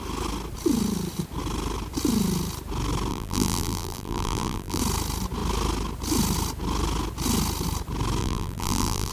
Purring Cat - Schnurrende Katze
Out of my sound archive from my lovely cat Speedy (R.I.P)
Purring, Cat, Animal